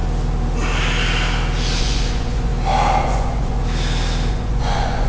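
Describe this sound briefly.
A man breathing hard from exertion.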